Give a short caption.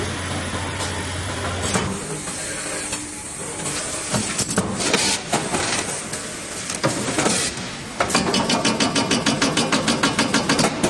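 Automatic block-bottom paper bag filling and packing machine running.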